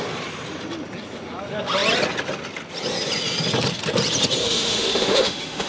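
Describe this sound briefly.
Radio-controlled monster trucks running on a dirt track: electric motors whining and tyres scrabbling on dirt, with repeated knocks as the trucks land off jumps and bump the ramps.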